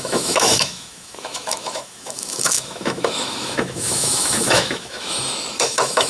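Scattered clicks, knocks and rubbing as the gas strut of a Porsche Cayman's front hood is pried off its mount by hand.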